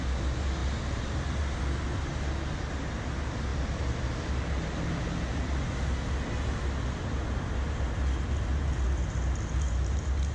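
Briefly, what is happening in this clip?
Steady low rumble of road traffic and idling car engines around a car stopped in queued traffic.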